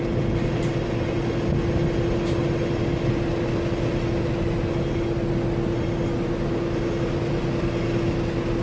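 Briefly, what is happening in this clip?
Hong Kong double-decker electric tram slowing to a stop.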